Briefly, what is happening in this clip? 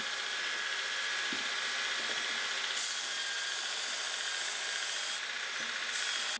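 An abrasive-belt surface grinder grinding flat steel pieces held on its magnetic table: a steady, loud grinding hiss with a faint high whine.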